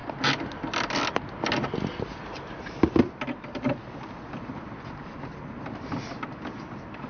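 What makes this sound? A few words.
ratchet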